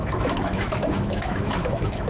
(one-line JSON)
{"title": "Overijse, Belgique - Dinghies", "date": "2016-09-04 16:55:00", "description": "In a strong wind, there's waves on the lake. We are in the yacht club, near small boats called dinghies. Two children wait to board.", "latitude": "50.73", "longitude": "4.52", "timezone": "Europe/Brussels"}